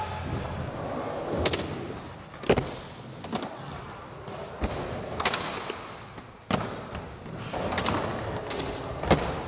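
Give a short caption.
Skateboard wheels rolling over ramps, broken by repeated sharp clacks and slaps of the board hitting and landing, about nine in all.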